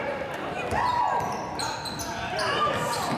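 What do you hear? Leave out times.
Basketball game sounds echoing in a gym: a ball bouncing on the hardwood court under a steady mix of players' and spectators' indistinct voices and shouts.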